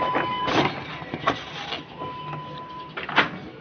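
Paper rustling and crinkling as painted sheets and a crumpled paper towel are handled, in several short bursts, the loudest near the end.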